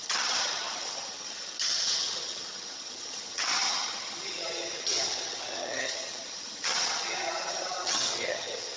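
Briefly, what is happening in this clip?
Feet landing hard in repeated box jumps.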